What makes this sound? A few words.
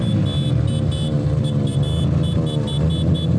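motorcycle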